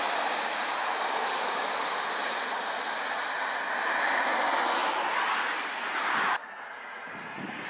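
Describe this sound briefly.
MAN articulated lorry with a refrigerated trailer driving past close by on a wet road.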